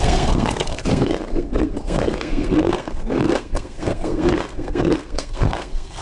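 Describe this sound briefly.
Close-miked biting and chewing of hard crushed ice: a fast, irregular series of sharp crunches and cracks as the ice breaks between the teeth.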